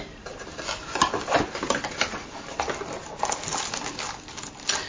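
Small clicks and rustling as a skin-cream jar and its cardboard presentation box are handled, with the crinkly rubbing of the packaging getting busier in the second half.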